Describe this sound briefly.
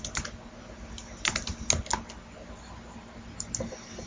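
Typing on a computer keyboard.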